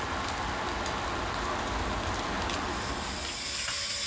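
Fish sizzling on an electric grill: a steady hiss with a few faint pops, easing slightly near the end.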